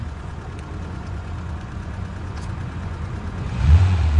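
Taxi's car engine idling with a low steady hum, then revving louder about four seconds in.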